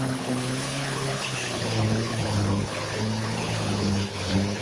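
A vehicle engine running, its revs shifting up and down.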